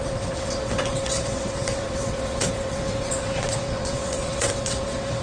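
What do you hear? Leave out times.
Small screwdriver clicking and scraping against tiny screws and the plastic case of a laptop as the screws are driven back in. Scattered light clicks.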